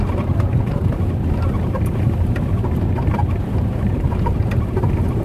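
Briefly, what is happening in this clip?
Busy city street ambience: a steady low rumble of traffic with people talking in the background.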